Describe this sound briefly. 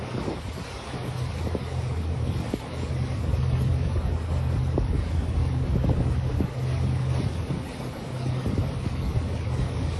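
A small passenger boat's engine running with a steady low hum, with water rushing along the hull and wind buffeting the microphone.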